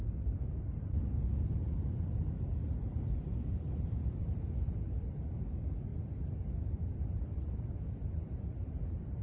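Outdoor ambience of insects chirring steadily at a high pitch over a low steady rumble.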